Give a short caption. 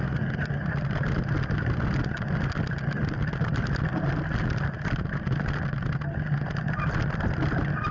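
Mountain bike riding fast down a dirt trail, heard from a camera mounted on the bike: a steady rush of wind on the microphone with constant rattling and knocks from the bike jolting over the ground.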